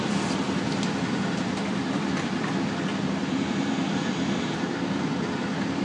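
Steady hum and rushing air of a biosafety cabinet's blower running, level and unbroken.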